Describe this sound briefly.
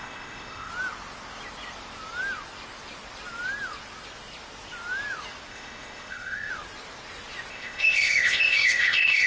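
Black francolins calling.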